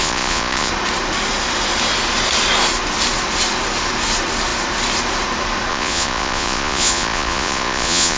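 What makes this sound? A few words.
paintbrush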